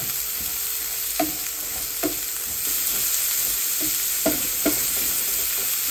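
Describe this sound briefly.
Ground beef and chopped onion sizzling in hot oil in a nonstick frying pan, starting abruptly, while a wooden spatula stirs and breaks up the meat, knocking and scraping against the pan at irregular moments.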